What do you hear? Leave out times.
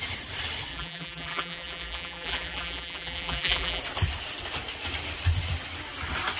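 Battery-powered Plarail toy trains running on plastic track: a steady whir of small motors and gears with scattered clicks.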